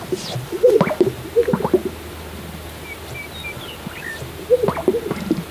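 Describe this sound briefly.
Greater sage-grouse strut displays on a lek, three in a row: low, hollow cooing notes and sharp pops from the males' inflated air sacs.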